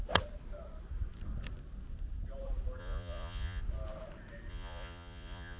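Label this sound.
golf club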